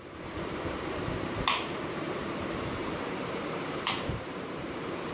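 Steady hiss of room noise, broken by two sharp clicks about two seconds apart.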